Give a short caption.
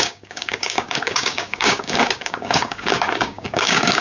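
Foil-lined plastic blind-bag packet being torn open by hand.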